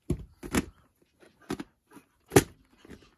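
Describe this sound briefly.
Plastic clicks and clacks of a VHS clamshell case and videocassette being handled: the case opened and turned, the cassette taken out and set down, about fifteen irregular sharp knocks with short gaps between.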